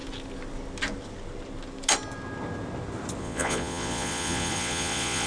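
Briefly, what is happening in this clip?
Ampex MM-1200 multitrack reel-to-reel tape recorder being loaded by hand: metal reel and transport clicks and knocks.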